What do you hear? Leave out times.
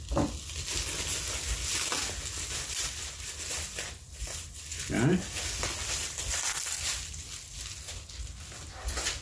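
Bubble wrap crinkling as packing tape is cut off it with a box cutter, in irregular sharp crackles and rustles.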